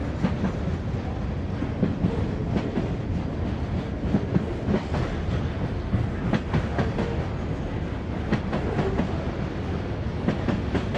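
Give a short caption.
Freight train's cars (covered hoppers and tank cars) rolling past steadily, wheels clacking over rail joints again and again over a continuous rumble.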